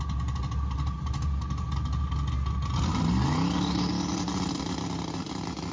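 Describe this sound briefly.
Drag-race 6th-generation Camaro engine idling loud and lumpy, with a rapid uneven pulse.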